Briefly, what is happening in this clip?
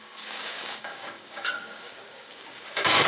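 A ratchet wrench and socket unscrewing a seized brass valve from the threaded fitting of a steel propane tank.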